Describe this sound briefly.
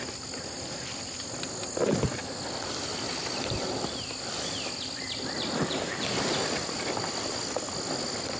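Insects buzzing steadily at two high pitches.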